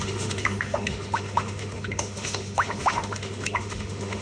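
Wooden spoon stirring a thin liquid chili dressing in a stainless steel bowl: a scatter of quick wet clicks and splats, over a steady low hum.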